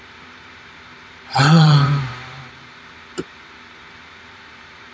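A man's voiced, exasperated sigh about a second in, lasting about a second and falling slightly in pitch, as a web page fails to load. A single sharp click follows about two seconds later.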